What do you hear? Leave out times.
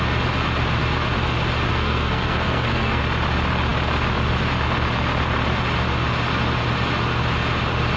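Compressor running steadily: a constant deep motor hum under an even mechanical hiss, with no change in speed or load.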